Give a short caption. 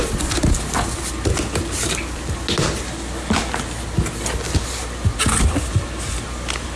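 Utility knife slitting packing tape on a cardboard shipping box, with irregular scrapes, clicks and knocks as the cardboard is handled and the flaps are pulled open.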